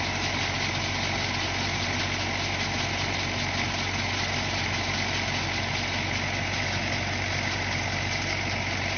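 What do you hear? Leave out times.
Massey Ferguson 180 tractor engine idling steadily, a constant low hum with no change in speed.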